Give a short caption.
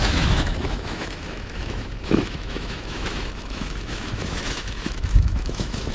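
Thin plastic garbage bag rustling and crinkling as it is handled, in several bursts.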